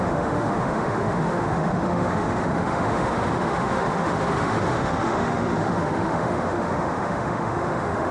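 Steady road noise of a car driving along a city street, mostly tyre and engine noise heard from within the moving car.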